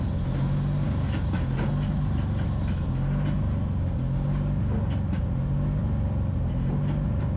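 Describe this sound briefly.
Riding lawn mower engine running steadily while it tows a loaded trailer, with scattered clicks and rattles from the trailer.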